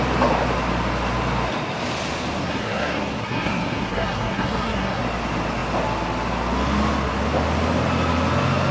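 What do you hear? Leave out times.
Timberjack forestry skidder's diesel engine running as the machine drives over a rough forest track.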